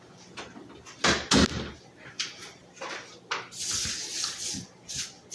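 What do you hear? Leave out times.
Kitchen handling sounds: scattered knocks, clatters and brief rustles of items being moved and put away on a tiled counter, over a faint steady low hum.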